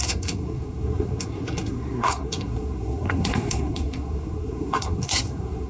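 Diamond painting drill pen tapping small drills onto the adhesive canvas: a series of irregular small clicks, the loudest nearly two seconds in.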